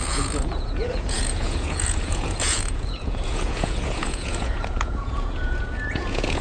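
Spinning reel being wound in short spells against a hooked bream, its gears and clicks turning under the load of the fish.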